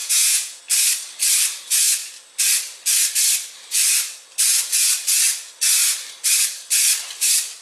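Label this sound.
spray can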